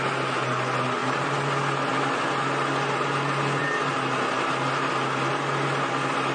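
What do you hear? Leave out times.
Indian electric mixer grinder running steadily at full speed, wet-grinding mint, coriander and green chillies with water into a fine paste in its steel jar.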